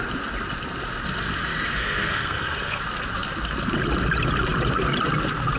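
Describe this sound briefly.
Scuba diver's regulator breathing underwater.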